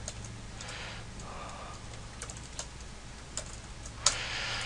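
Typing on a computer keyboard: irregular keystroke clicks, with a louder cluster of keystrokes about four seconds in, over a faint steady low hum.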